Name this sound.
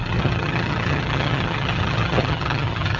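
tractor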